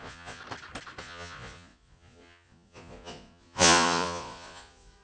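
Rapid mechanical clicking for about two seconds, then about four seconds in a loud burst of compressed-air hiss from an air tool at the wheel hub, trailing off over about a second.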